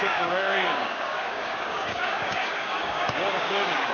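Steady background crowd noise in a large arena, with a few faint voices calling out.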